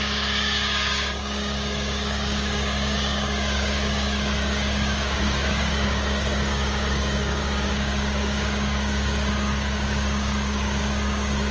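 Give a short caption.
Spray-injection road patching machine running: its engine and air blower make a steady drone while asphalt emulsion and stone chips are blown out through the hand-held nozzle.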